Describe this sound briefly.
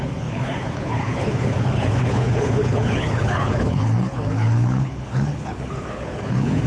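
Busy street traffic: car and taxi engines running steadily close by, with passers-by talking over it.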